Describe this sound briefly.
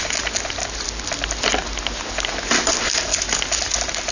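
Two lop-eared rabbits chewing savoy cabbage leaves: a fast, irregular run of crisp little crunches and nibbling clicks.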